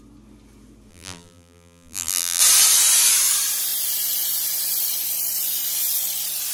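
EZ-Pro texture spray gun, driven by CO2 from a tank, spraying drywall texture: a loud steady hiss of gas and spray that starts suddenly about two seconds in, is loudest at first, then holds steady and cuts off suddenly near the end.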